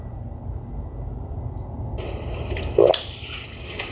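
Steady hiss and room noise of a TV broadcast's sound, picked up off the set in a room, with one short sharp noise about three seconds in.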